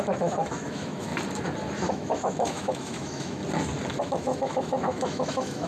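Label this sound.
chicken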